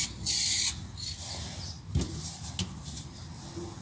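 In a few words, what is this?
spray can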